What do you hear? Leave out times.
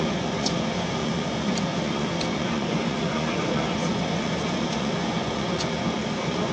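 Window air conditioner running with a steady hum and whoosh, broken by a few faint clicks.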